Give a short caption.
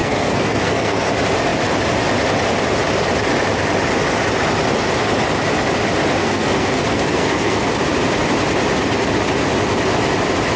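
Rows of Vamatex Leonardo rapier dobby looms running together in a weaving shed, making a loud, steady, fast mechanical clatter.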